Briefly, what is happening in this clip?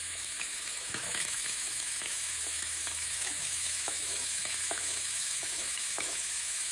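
Sliced ham sizzling in oil in a frying pan, stirred and pushed around with a spatula, with a steady hiss and many small pops and clicks.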